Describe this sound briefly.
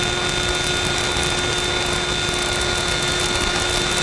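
Parkzone F-27Q Stryker's electric motor driving its pusher propeller.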